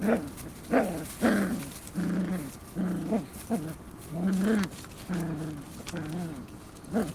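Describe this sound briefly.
Shiba Inu puppies vocalizing in play as they tug at a cloth.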